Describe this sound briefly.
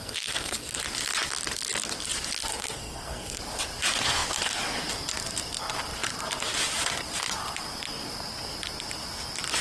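Black duct tape being pulled off the roll and wrapped around foam pipe insulation on a metal carport pole.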